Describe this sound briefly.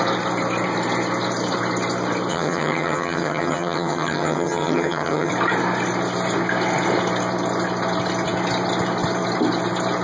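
Aquarium air bubbler running: water bubbling and trickling steadily over a low, even hum.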